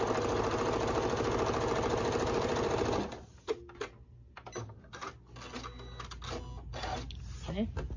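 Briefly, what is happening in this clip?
Domestic sewing machine running steadily, stitching a quarter-inch seam through layered quilting cotton.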